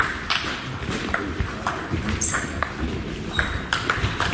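Table tennis rally: the celluloid/plastic ball clicking off the bats and bouncing on the table in a quick back-and-forth, with a few short high squeaks of shoes on the sports-hall floor.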